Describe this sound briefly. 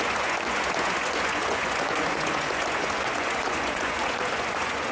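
Large stadium crowd of football supporters applauding steadily, many hands clapping at once.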